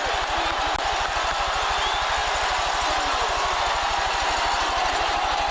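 A steady, rapid low buzz, like a motor idling, which cuts in suddenly at the edit. It sounds like hum on the old broadcast tape's audio track, over the steady noise of a stadium crowd.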